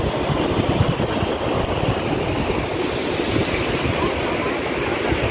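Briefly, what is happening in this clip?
Steady rushing of the Ganga (Bhagirathi), a fast glacial mountain river pouring over boulders, with wind gusting on the microphone underneath.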